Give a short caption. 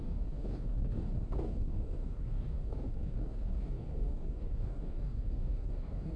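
Empty open-top coal cars of a freight train rolling past, a steady loud rumble of steel wheels on the rails.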